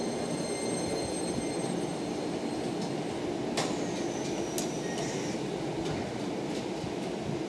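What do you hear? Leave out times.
Keisei electric commuter train pulling in and braking: its motors whine, falling in pitch as it slows, and the wheels click over the rail joints.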